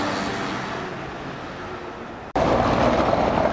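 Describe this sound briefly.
Street traffic noise.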